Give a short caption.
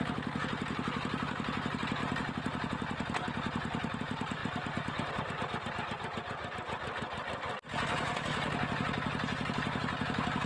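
Circular sawmill blade ripping waru (sea hibiscus) timber, driven by an engine that runs steadily underneath.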